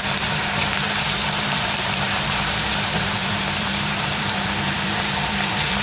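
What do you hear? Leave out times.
Spoonfuls of chickpea-and-cashew pakoda batter deep-frying in hot oil on a low flame: a steady sizzle with small scattered crackles.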